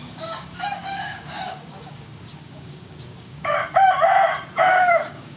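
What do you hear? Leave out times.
A rooster crowing.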